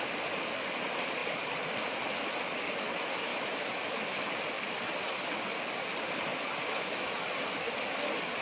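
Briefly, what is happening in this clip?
Rocky river rapids: water rushing and splashing over boulders in a steady, even rush.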